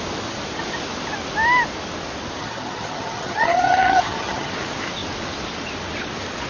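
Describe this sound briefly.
Young rhesus macaque giving short, arched coo calls, about six spread out with gaps between them.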